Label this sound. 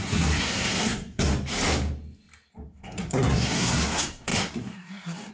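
cordless drill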